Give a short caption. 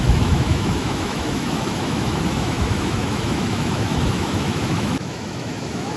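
Steady rushing of a shallow stream's flowing water.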